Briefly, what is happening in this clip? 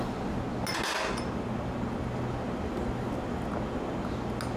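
Metal spoon clinking against a ceramic bowl and a waffle while mango cubes are scooped, a handful of sharp clinks, some in quick clusters, over a steady background hum.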